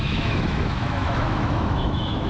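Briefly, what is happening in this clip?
Motorcycle running through street traffic, with a steady engine rumble and wind and road noise.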